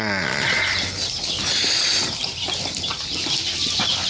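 Lambs eating fermented feed from a trough: faint chewing and rustling of the feed, with a short high call about two seconds in.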